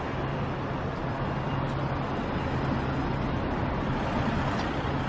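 City street traffic: a car drives past close by and pulls away, over the steady hum of surrounding traffic.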